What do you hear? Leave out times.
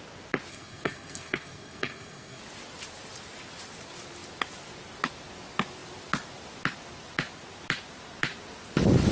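Bamboo stakes being hammered into the ground.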